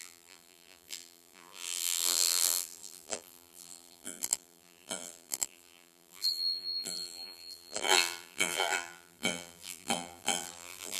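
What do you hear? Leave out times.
Metal fork clinking and scraping on a ceramic plate while twirling noodles, in many short sharp clicks, with chewing of chow mein in a few longer stretches between.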